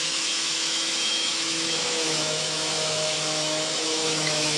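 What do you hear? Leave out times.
A motor-driven machine running continuously, a steady hum over a high hiss.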